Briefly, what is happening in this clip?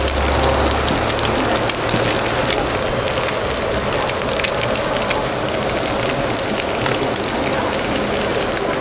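Eggs and burger buns sizzling on a hot flat-top griddle: a steady sizzle thick with fine crackling pops.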